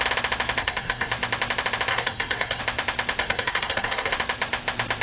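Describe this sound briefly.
Homemade metal detector's audio output giving a rapid stream of clicks whose rate changes as gold jewelry is moved at the search coil.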